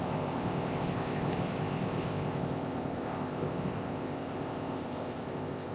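Steady low rumbling background noise, with faint rustles of nylon jacket fabric being handled.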